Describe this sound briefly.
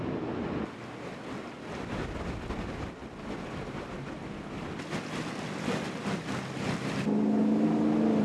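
Floodwater rushing: a swollen, muddy creek and overflowing culvert give a steady, loud rush, with wind buffeting the microphone.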